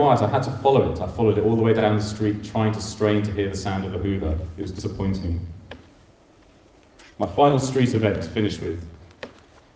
UCL, Garraun, Co. Clare, Ireland - Talking about Roads at the Urban Soundscapes & Critical Citizenship conference, March 2014
You can hear all the banter and talking and setting up at the start, but at about 6 minutes in, there is the joint presentation given by myself and Paul Whitty at the Urban Soundscapes & Critical Citizenship conference, March 2014; we are talking about listening to the street, and how it relates to different sonic practices. Many sounds discussed in the presentation are elsewhere on aporee...